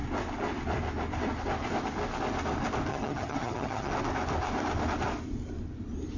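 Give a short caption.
Fingertips scratching and rubbing through long hair on a scalp, close to the microphone.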